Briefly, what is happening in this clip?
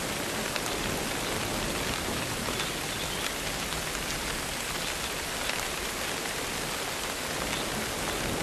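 Steady heavy rain with low rumbles of distant thunder swelling and fading underneath.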